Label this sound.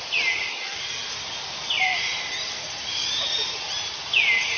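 animal call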